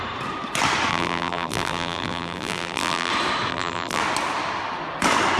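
Badminton rackets hitting a shuttlecock during a doubles rally: a handful of sharp hits a second or two apart, each echoing in the large sports hall.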